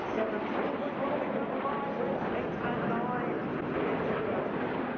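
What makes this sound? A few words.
jet aircraft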